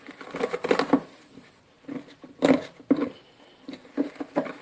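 A metal spoon stirring thick nougat mixture (stiff egg whites beaten with sugar syrup, with chickpeas folded in) in a plastic bowl: irregular squelching and scraping, with small clicks against the bowl.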